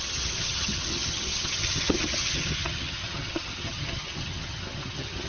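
Steady rushing of a fast river with wind buffeting the microphone. The high hiss thins out about three seconds in, with a few soft knocks as raw shrimp are tipped into the frying pan.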